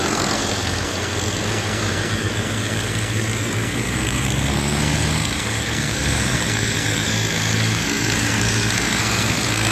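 Ford 5000 three-cylinder diesel tractor engine running steadily nearby, its pitch wavering a little partway through.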